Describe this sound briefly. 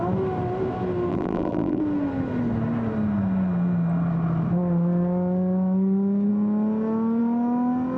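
Nissan Fairlady Z's V6 engine heard from inside the cabin at racing pace. The revs climb through the gears.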